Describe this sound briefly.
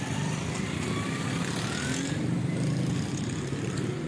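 Street traffic: motorcycle and car engines running steadily.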